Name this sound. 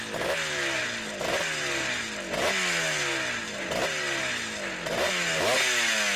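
motorcycle engine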